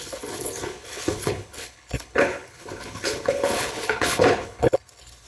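Cardboard box insert and packing being wrestled with by hand: irregular scraping and rustling with a couple of sharper knocks, dying down near the end.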